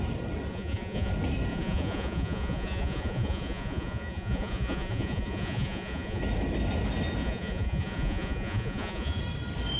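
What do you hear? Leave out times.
Freight train of autorack cars rolling past, a steady heavy rumble of wheels on rail. Brief high wheel squeals break through a few times.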